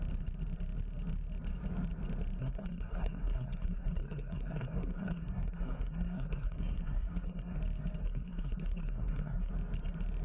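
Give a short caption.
Wind buffeting the microphone of a camera riding on a moving bicycle: a steady, loud low rumble.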